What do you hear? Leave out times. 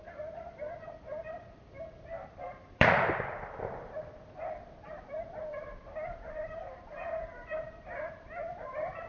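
A pack of rabbit hounds baying steadily on a chase.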